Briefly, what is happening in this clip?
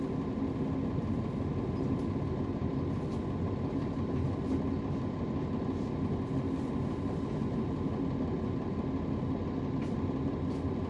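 A 2011 NABI 40-SFW transit bus's Cummins ISL9 diesel engine, heard from on board, running at a steady, unchanging pitch with a faint steady whine above it. A few faint small clicks or rattles come through now and then.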